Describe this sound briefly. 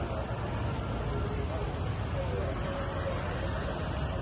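Many small motorbike engines running at walking pace close by, mixed with the chatter of a large crowd on foot.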